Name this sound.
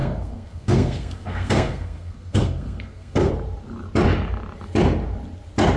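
knocking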